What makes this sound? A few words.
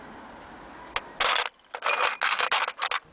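metal tools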